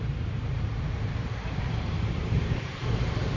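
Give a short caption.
Street ambience: steady road-traffic noise from passing motorbikes and cars, with a deep rumble, and indistinct voices of people nearby.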